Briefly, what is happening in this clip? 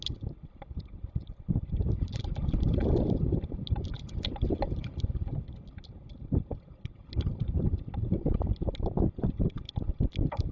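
Storm wind gusting hard against an outdoor nest-box camera's microphone, with rain crackling and spattering on the housing.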